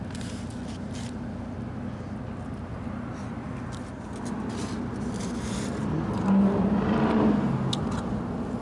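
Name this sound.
road traffic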